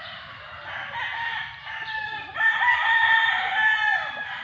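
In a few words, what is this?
rooster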